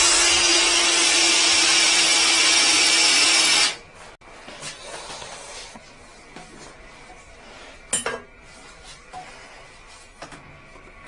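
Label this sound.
drain cleaning machine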